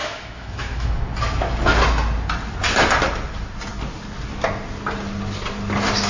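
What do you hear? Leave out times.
Irregular clunks and knocks of a metal motorcycle mover dolly being wheeled across a tiled floor with a motorcycle on it.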